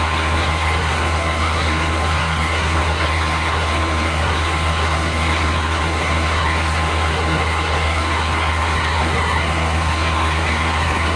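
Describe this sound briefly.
Diesel engine of an RA2 railcar running with a steady low hum, heard from inside the passenger cabin as the train moves slowly along a station platform.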